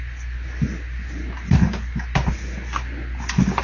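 A clothes iron handled on fabric on a padded pressing surface: quiet movement with a few soft knocks, the loudest about one and a half seconds in, over a low steady hum.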